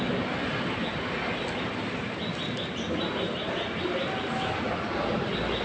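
Steady background noise with short runs of quick, high chirps, and a low rumble coming up near the end.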